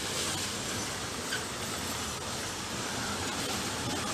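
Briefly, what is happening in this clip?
Intermodal freight train of container and trailer-carrying wagons rolling past close by, a loud steady rumble of wheels on rail with irregular sharp clicks from wheelsets crossing rail joints.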